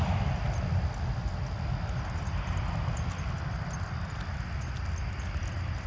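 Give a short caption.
Steady wind rumble on the microphone, with faint scattered clicks and light jingling of dog collars as two leashed dogs walk at heel.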